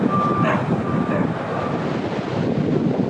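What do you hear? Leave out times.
Steady rumble of breaking surf and wind.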